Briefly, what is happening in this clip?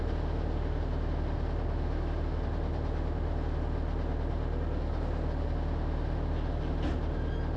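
Farm loader's engine idling steadily, a constant low drone, with a faint click or two.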